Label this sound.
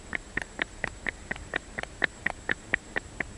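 horse hooves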